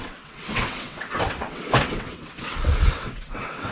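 Footsteps crunching and scuffing over loose wooden boards and rubble on a concrete floor, with several irregular knocks of wood underfoot.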